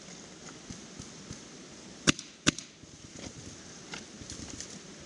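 Paintball marker firing two sharp pops about a third of a second apart, the loudest sounds here. A smaller pair of pops comes right at the start, and faint clicks and knocks fall in between.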